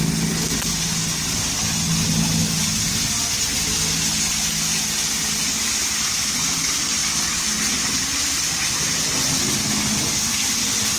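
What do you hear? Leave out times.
Small waterfall: a thin stream of water falling off a rock ledge and splashing steadily into a shallow pool.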